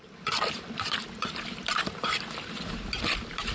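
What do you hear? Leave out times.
A large knife chopping meat on a wooden board.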